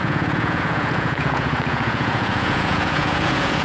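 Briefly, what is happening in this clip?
Cars driving over a railway level crossing one after another.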